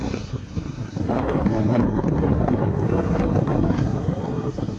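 Honda XR 250 Tornado's single-cylinder four-stroke engine running while the motorcycle rides along a dirt road, with heavy wind buffeting on the microphone. The wind rumble gets louder about a second in and is the loudest sound.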